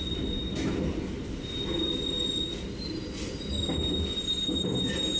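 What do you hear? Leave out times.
Passenger train coach braking slowly into a station: a steady high-pitched squeal from the wheels and brakes over the low rumble of the carriage.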